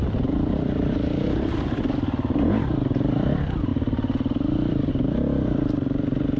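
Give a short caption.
KTM enduro motorcycle engine running under way off-road, the revs rising and falling with the throttle several times.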